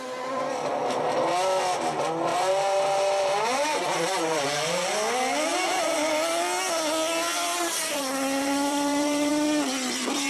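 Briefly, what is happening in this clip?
Sports-prototype race car engine revving hard, its pitch climbing and dropping over and over as the car accelerates and slows through a cone slalom.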